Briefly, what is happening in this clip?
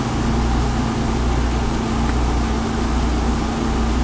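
Steady low electrical hum with an even hiss in the background.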